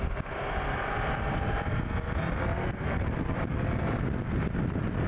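Yamaha FZR1000 inline-four engine running steadily while the motorcycle is ridden along a road, with heavy wind noise on the microphone.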